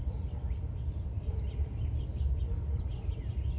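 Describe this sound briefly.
Small songbirds chirping and trilling on and off in the background over a steady low rumble.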